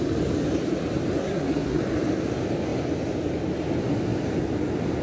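Steady low roar of wind buffeting the microphone over rushing beach surf, with no break or change.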